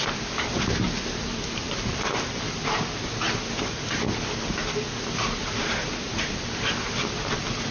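A puppy and a cat play-fighting on a fabric couch: scattered quick scuffles and soft thumps of paws and bodies on the cushions, with short sharp clicks, and no barking or hissing.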